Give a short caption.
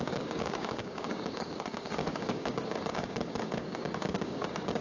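Fireworks going off in quick succession, a dense run of sharp cracks and pops.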